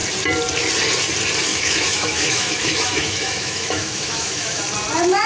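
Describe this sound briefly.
A wooden spoon stirs and scrapes a thick, oily gourd curry in an aluminium pot as it fries down. It makes a steady wet sizzle, with a few knocks of the spoon against the pot.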